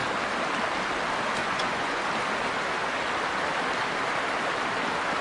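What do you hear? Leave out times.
Shallow mountain stream rushing over rocks.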